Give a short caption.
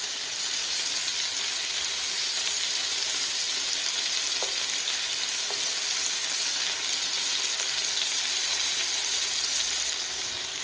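Chicken wings frying in oil in a nonstick pan over low heat: a steady sizzle, while they are turned over with silicone tongs.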